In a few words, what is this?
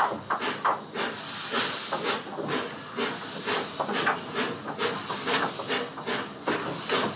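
steam locomotive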